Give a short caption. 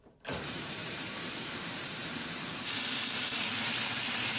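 Magic Chef 20-pound top-load washer being started: a run of clicks as the control dials are turned.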